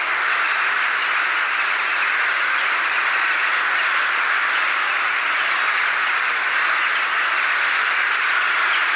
Binaural recording of huge amounts of birds (purple martins?) gathering on trees just before the dusk.
Recorded with Soundman OKM on Sony PCM D-100